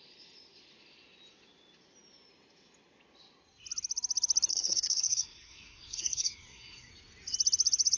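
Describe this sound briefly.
Chipping sparrow singing.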